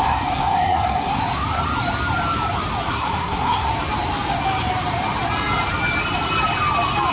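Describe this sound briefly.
Ambulance siren passing through heavy rain.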